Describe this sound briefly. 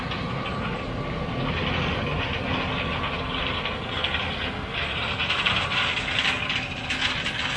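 Combine running while harvesting corn: a steady engine hum under a busy mechanical rattle.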